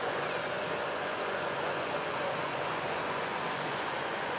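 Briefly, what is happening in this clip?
Old Eastern Bloc trucks and a large tractor driving slowly past on a wet road: a steady mix of diesel engine noise and tyre hiss, with a thin high whine throughout.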